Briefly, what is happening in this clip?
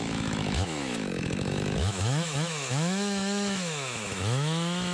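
Stihl MS 462 C-M two-stroke chainsaw sawing through spruce at full throttle. The engine note rises and falls as the throttle is eased and opened again between cuts.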